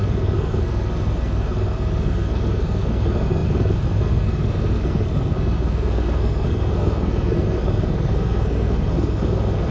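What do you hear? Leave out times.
Helicopter rotor and engine noise heard from inside the cabin: a loud, steady low drone as the helicopter descends to land.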